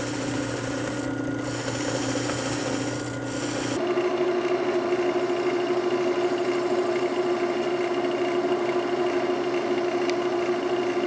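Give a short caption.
Small shop machines running steadily after a quiet start with a click.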